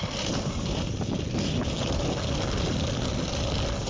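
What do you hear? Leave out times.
2018 Trek Remedy enduro mountain bike riding fast down a dirt and rock trail: steady tyre roar with frequent knocks and rattles from the bike over bumps, and wind buffeting the microphone.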